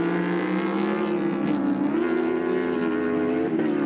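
Endurance-racing superbike engines running hard at high revs as a group of bikes passes. The engine note steps up in pitch about halfway through, then drops with a gear change near the end.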